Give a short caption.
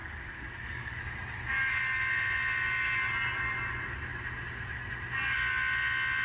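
Sampled multi-chime diesel horn from the ESU LokSound sound decoder in an N scale Alco C420 model, played through its small onboard speaker: two long blasts.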